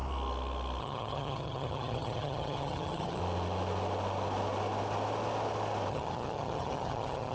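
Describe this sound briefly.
Deutz-Fahr Agrotron 115 MK3 tractor's 4.8-litre Deutz BF6M 1012 EC six-cylinder diesel running on the road.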